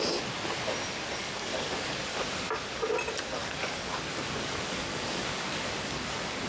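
Metal spoon and fork scraping and clinking against a ceramic plate a few times while food is scooped up, over a steady hiss. The clearest clinks come about two and a half seconds in and near the end.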